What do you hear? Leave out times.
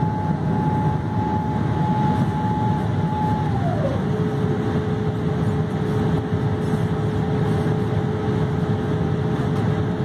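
Steady roar of a Boeing 787-8 cabin in flight, engine and airflow noise heard from a window seat by the wing.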